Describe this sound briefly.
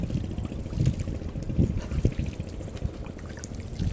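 Seawater lapping and sloshing around the bamboo poles of a fishing platform, with a few faint clicks scattered through.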